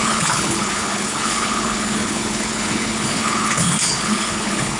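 Tube-bending machine bending a metal tube: a steady motor hum, with a sharp metallic clack about half a second in and another just before four seconds as the die clamps and swings round.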